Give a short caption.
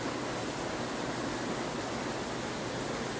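Heavy rain pouring down in a steady, dense hiss, with water streaming off the edge of a fabric awning.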